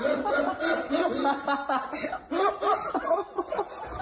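A person laughing, a long run of short giggles.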